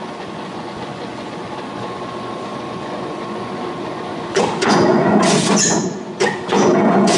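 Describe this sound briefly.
Bautar OBI punch press with air clutch running: a steady motor and flywheel hum.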